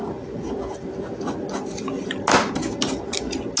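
Pen drawing on paper: faint, short scratching strokes as lines are inked. A single sharp click about two and a half seconds in is the loudest sound.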